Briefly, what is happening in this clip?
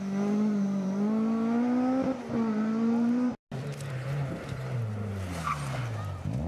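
Rally cars passing one after another at speed on a tarmac stage, among them a Ford Escort Mk2, each engine revving hard with its pitch climbing and falling through gear changes and lifts.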